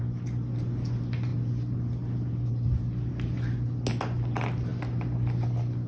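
Steady low hum in the room, with a few light clicks and taps about three and a half seconds in as small toys are handled.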